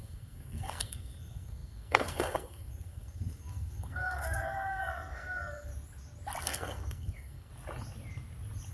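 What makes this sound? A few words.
water splashing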